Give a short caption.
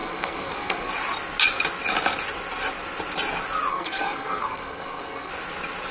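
Spoon clinking and scraping against the rim and side of a metal pot in irregular, scattered strikes as caramel syrup is spooned into milk and cooked vermicelli.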